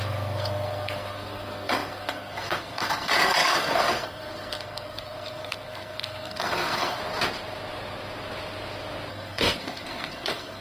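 Irregular clicks and knocks from handling a stainless steel laboratory hot air oven, with a cluster of rattles a few seconds in and one loud bang near the end as its metal door is shut.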